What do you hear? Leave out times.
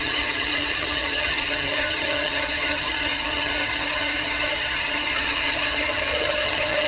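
CNC wood turning lathe running, its high-speed spindle cutting a spinning wooden handrail blank: a steady, high-pitched machine whine over a rasp of cutting, with a lower hum that comes and goes.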